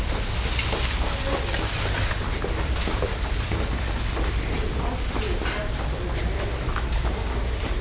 Folkestone, Regno Unito - GG Folkestone-Harbour-C 190524-h14-20
Total time about 36 min: recording divided in 4 sections: A, B, C, D. Here is the third: C.